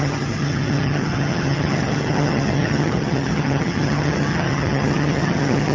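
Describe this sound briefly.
Steady motorbike and road-traffic noise with wind buffeting the microphone while riding.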